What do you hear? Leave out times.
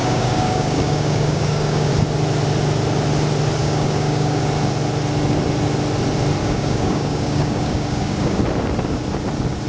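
A 24-foot Radon boat running at speed: a steady engine drone under the rushing, churning water of its wake, with wind buffeting the microphone.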